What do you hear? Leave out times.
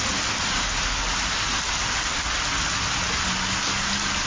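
Heavy rain falling steadily on the surface of the canal water.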